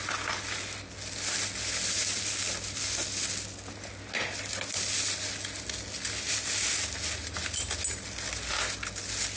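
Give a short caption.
Plastic packaging and paper manuals being handled, crinkling and rustling on and off.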